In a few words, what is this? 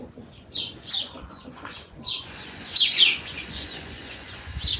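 birds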